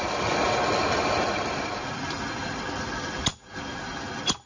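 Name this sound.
hammer and chisel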